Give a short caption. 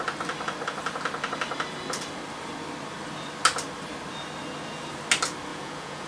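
Computer mouse being worked: a click.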